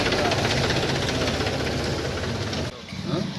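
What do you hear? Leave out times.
An engine idling with a fast, even chugging, under overlapping indistinct voices.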